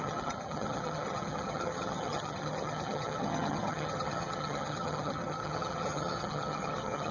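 Steady drone of a cicada chorus, with a brief louder noise about halfway through as the dogs nose at the ground.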